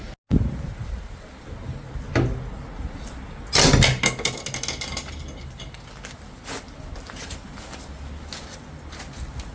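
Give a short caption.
Steel manhole cover being worked loose and lifted with lifting keys.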